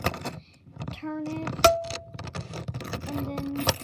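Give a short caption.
Keys jangling, with repeated sharp clicks and rattles, as a key is handled and worked at a Fire-Lite BG-8 fire alarm pull station.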